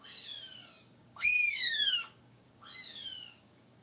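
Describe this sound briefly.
African grey parrot whistling loudly.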